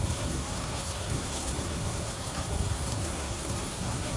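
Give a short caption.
Steady rain falling.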